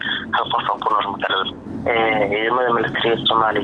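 Speech only: a voice reading a news report in Somali.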